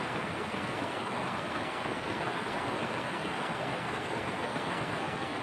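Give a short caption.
River water rushing steadily over rocks and boulders in a shallow stream.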